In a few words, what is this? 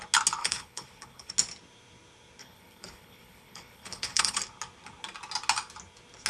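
ball machine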